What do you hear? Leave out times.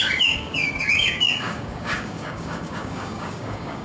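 Small caged parrot chirping.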